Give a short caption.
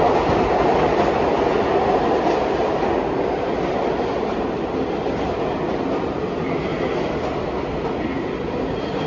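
R62 subway train pulling into the station.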